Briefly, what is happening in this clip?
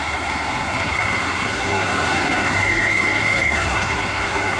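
Suzuki V-Strom DL1000's V-twin engine running under way.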